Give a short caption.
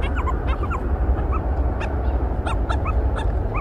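Meerkats making short, high peeping calls, many scattered irregular peeps from the group, over a steady low rumble.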